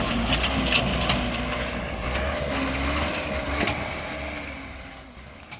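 Stuck dump truck's engine running under load, a low rumble with scattered clicks and crunches. The rumble fades away over the last couple of seconds, then the sound cuts off.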